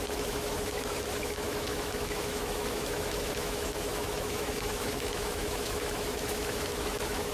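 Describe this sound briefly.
Steady rain-like water noise with scattered faint drip ticks and one unchanging held tone underneath: the masking background of a layered subliminal audio track.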